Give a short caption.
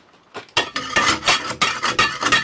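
Hand trowels scraping and tapping against a brick wall, working mortar into the joints, in quick irregular strokes with two short pauses.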